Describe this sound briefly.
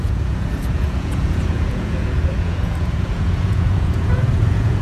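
Steady low rumble of outdoor background noise.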